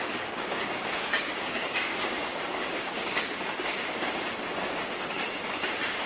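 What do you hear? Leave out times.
Long freight train of container wagons rolling past at steady speed, its wheels clattering on the rails without a break.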